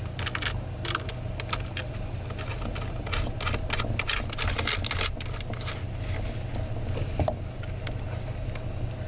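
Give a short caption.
Scattered metallic clinks and jingles of small metal parts being handled: metal connector plates and screws being bent and fitted onto LiFePO4 battery cell terminals. The clinks come in bunches, over a steady low hum.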